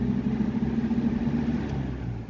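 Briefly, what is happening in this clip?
Old classroom window fan running on low speed: a steady electric motor hum with air rushing through the blades, and a few light clicks.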